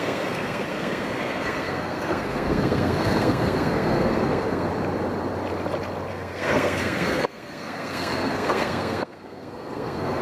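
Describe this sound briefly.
Ocean surf washing and sloshing close around the microphone, swelling and easing as the waves pass.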